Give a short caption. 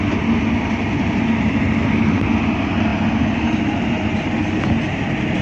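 A wooden fishing boat's engine running steadily at idle, a constant low rumble with a faint ticking over it.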